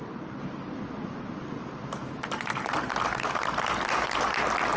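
Hands clapping in applause, starting about two seconds in and quickly building into many quick claps, after a stretch of low background noise.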